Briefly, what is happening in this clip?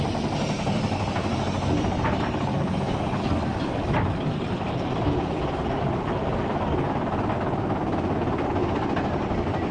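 Big Thunder Mountain mine-train roller coaster running along its track, heard from on board: the steady noise of the wheels on the rails.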